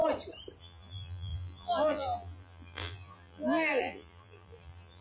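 Insects chirring steadily and high-pitched, with a woman's voice calling out short sounds about every two seconds, in time with exercise repetitions, and one sharp click about two and a half seconds in.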